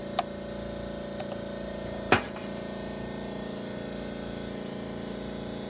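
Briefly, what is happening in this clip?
Semi-automatic strapping machine running with a steady motor hum.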